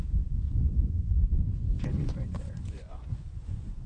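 Wind buffeting the microphone, a heavy continuous low rumble, with a brief indistinct voice about two seconds in.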